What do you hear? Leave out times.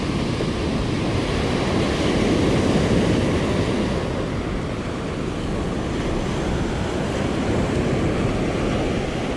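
Ocean surf breaking and washing up on a sandy beach, a steady rushing wash, with wind buffeting the microphone.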